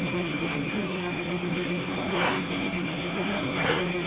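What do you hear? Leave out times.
Steady low electrical hum with a thin high whine, under faint, irregular soft wet sounds of a cat chewing and licking pieces of ham.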